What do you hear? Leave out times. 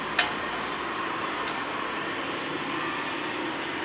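Steady rushing background noise at a busy street food stall.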